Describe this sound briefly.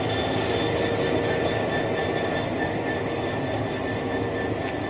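GB Railfreight Class 66 diesel locomotive idling while it waits, its two-stroke EMD V12 engine running steadily with a constant high-pitched whine over the drone.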